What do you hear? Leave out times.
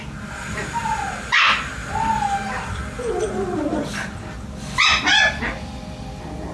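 A pet dog barking sharply a few times.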